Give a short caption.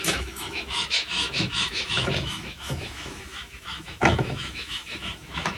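A man breathing hard from the effort of holding a plastic LED ceiling light up overhead. Irregular rustles and a few light knocks come from handling the fixture and tucking its wires into the box.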